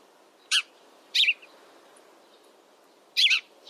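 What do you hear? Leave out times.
House sparrow chirping.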